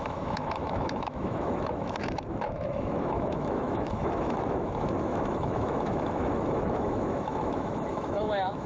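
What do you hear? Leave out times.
Steady rumble and rush of a bicycle rolling along a paved path, picked up by a bike-mounted action camera, with car traffic passing on the road alongside.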